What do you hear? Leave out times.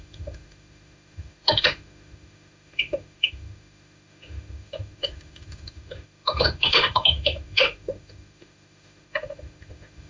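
Typing on a computer keyboard: scattered single keystrokes.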